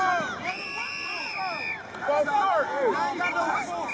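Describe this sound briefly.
Shouting voices of players, coaches and spectators at a youth football game.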